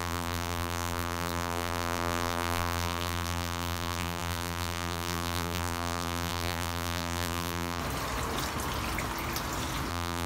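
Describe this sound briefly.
Steady trickling water with faint scattered drips.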